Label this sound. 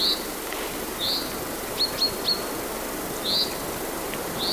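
bird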